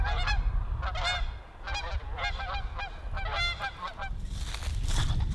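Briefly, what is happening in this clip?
A small flock of geese honking repeatedly as they fly over.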